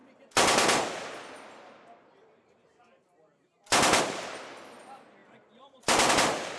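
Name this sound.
rifle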